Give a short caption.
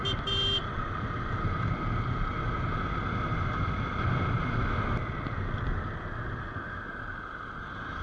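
Motorcycle engine running with road and wind noise while riding, picked up by a bike-mounted action camera; the engine note swells and eases.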